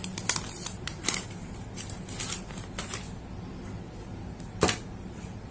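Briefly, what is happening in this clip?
Paper takeaway bag crinkling in short crackles as a thin, semi-crispy chocolate chip cookie is drawn out of it.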